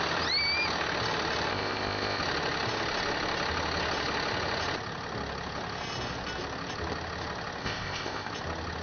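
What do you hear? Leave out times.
A 2012 Ram 3500's 6.7-litre Cummins inline-six turbo diesel idling steadily with a low, even rumble.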